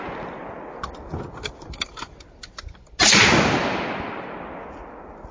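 A single shotgun blast from a Cooey Model 48 single-barrel 12-gauge firing a 3-inch shell, about three seconds in, with a long echo dying away over a couple of seconds. Before it, the echo of the previous shot fades out and a few faint clicks are heard.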